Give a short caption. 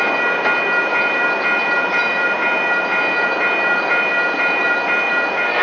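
Coaster commuter train's bi-level cars rolling past on the station track and away, with steady high-pitched ringing tones held throughout.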